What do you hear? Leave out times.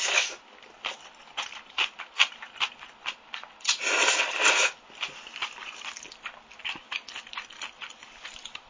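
Close-miked eating of jajang noodles and sauce.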